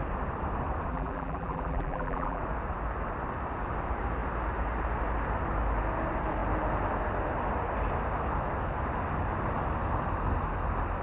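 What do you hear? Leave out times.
Steady road traffic noise.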